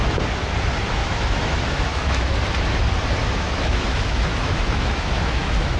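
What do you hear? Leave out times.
Steady rushing of a waterfall, an even wash of falling water with a low, uneven rumble underneath.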